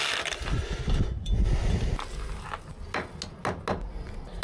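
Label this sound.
hammer drill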